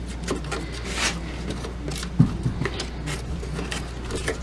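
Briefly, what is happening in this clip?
Irregular small clicks, scrapes and rattles of metal hardware as hands work at the antenna mount of a Zenith B600 Trans-Oceanic tube radio's chassis to free it, starting with a loose bolt.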